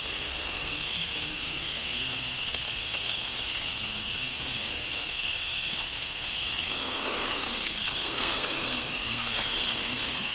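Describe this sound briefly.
Steady high-pitched chorus of night insects in a tropical forest, several constant shrill layers droning together.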